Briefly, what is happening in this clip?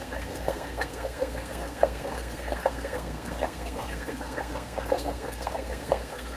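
Aquarium water bubbling and trickling steadily, with many small pops over a low steady hum.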